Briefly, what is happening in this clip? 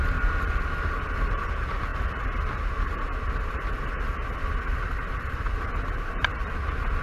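Honda Silverwing 600 maxi-scooter riding at speed: a steady rush of wind and road noise at the bike-mounted camera, with a deep rumble underneath.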